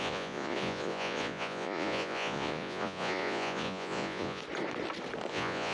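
Footsteps crunching through snow: an unbroken run of crackling with many small sharp cracks.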